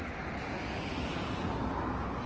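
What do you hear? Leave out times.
Outdoor street traffic noise with wind on the microphone.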